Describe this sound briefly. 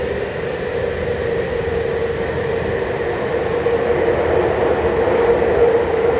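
Minatomirai Railway Y500 series electric train running, heard from inside the passenger car in a tunnel.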